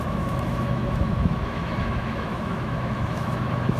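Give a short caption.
Passing freight train.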